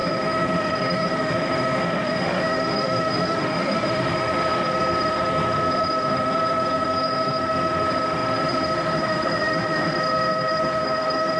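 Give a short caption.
Helicopter in flight heard from inside the cabin: a steady engine and rotor drone with several constant whining tones over it.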